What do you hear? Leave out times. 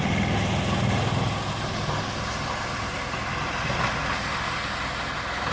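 GX2113 electric-motor-driven drum wood chipper and its chip conveyor running, a steady machine hum.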